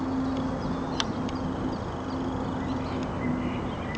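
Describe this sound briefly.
Small songbird singing in short, varied chirping and warbling phrases, over a steady low hum, with a few sharp ticks.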